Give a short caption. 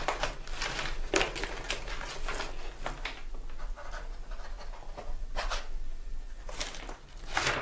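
Sheets of paper rustling and crackling in several bursts as the pages of a contract are handled and turned.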